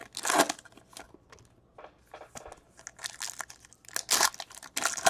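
Silver foil trading-card pack wrappers crinkling and tearing as packs are ripped open by hand, in a run of irregular crackly bursts.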